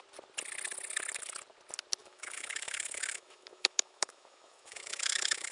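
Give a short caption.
Scattered light clicks and knocks.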